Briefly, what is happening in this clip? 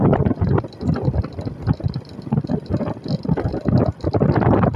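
Wind buffeting the microphone in irregular gusts.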